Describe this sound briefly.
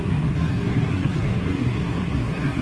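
Boeing 737-800 airliner's CFM56-7B jet engines passing overhead: a steady, low rumbling roar that swells and eases slightly, with a few slow sliding pitches.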